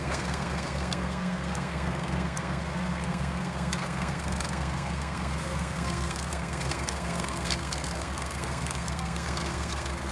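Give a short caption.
Tractor engine running steadily under load while driving a rear-mounted PTO rotary slasher mower through grass and weeds, the blades' chopping as a continuous rough noise.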